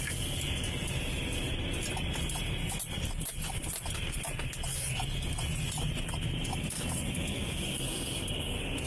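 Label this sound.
car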